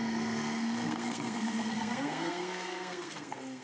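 Turbocharged Dodge Stealth V6 drag-car engine running hard at a steady high rpm, then revving higher about two seconds in, with a thin high whine rising above the engine.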